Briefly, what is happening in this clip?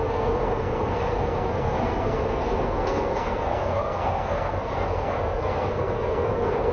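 Victoria Line Tube train running through its tunnel, heard from inside the carriage.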